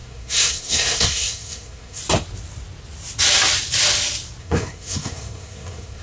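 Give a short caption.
Goods being packed into a cardboard box: several short bursts of rustling and bumping as items and their wrappers are handled and set down.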